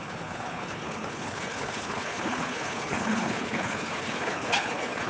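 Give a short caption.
Hyundai 140 crawler excavator's diesel engine running steadily while the machine digs soil.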